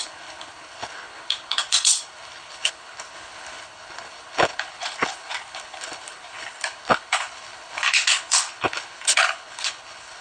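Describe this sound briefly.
3D-printed plastic pins being pushed into a printed block, and the block being fitted onto the printed crossbow body.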